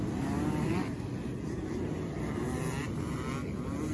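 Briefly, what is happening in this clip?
Motocross bike engines running hard and revving up and down, their pitch rising and falling continuously.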